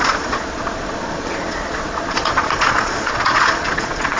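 Typing on a computer keyboard: a few quick keystrokes, a pause of about two seconds, then another run of keystrokes.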